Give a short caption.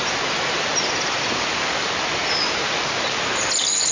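Spring woodland ambience: a steady background hiss with faint, distant bird notes.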